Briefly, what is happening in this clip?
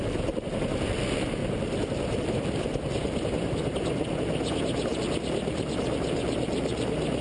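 Gyrocopter engine and rotor running steadily through touchdown and roll-out on a grass field.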